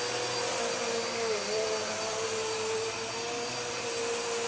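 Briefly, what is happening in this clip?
Electrolux Powerlite Z2255 1700 W bagged upright vacuum cleaner running as it is pushed back and forth over carpet: a loud, steady rush of air under a high whine from its budget 'screamer' motor, which has little sound insulation. The pitch dips slightly now and then as the machine is moved.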